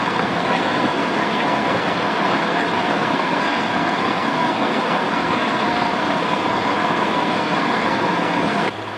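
A large vehicle's engine idling steadily: an even drone with a fixed tone on top. It cuts off suddenly near the end.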